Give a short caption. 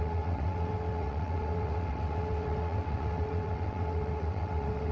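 Inside a DAF DB250 double-decker bus running at a steady speed: a low engine and road drone with a steady axle whine over it, which holds the same pitch throughout.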